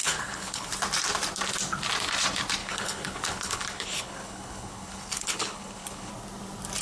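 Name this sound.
plastic bag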